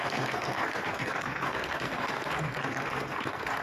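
Live audience applauding, many people clapping at once in a dense, steady patter.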